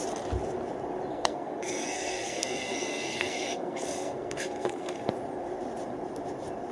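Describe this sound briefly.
Handheld 3D pen running with a steady hum.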